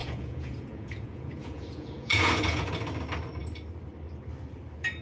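A kitchen utensil clatters once, loudly, about two seconds in, with a short faint ring after; a faint click follows near the end.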